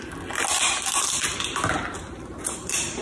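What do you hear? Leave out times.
Snow crab leg shells cracking and snapping as they are broken open and picked apart by hand, in short crackly bursts with sharp clicks.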